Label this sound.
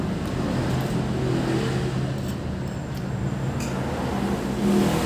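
vehicle engine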